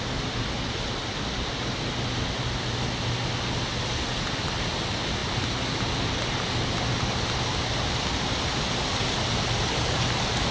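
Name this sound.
fountain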